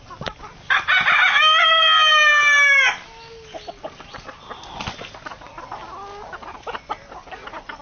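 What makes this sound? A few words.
rooster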